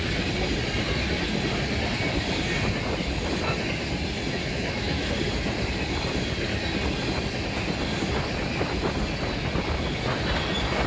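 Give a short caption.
Coal train's hopper cars rolling steadily past: steel wheels rumbling and clacking over the rails.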